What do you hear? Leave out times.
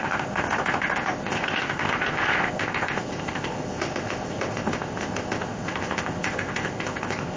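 Typing on a Jelly Epoch custom mechanical keyboard with a polycarbonate plate, lubed Gateron Ink Black v2 linear switches and PBT keycaps.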